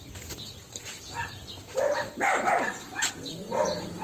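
A dog barking several times, starting about two seconds in.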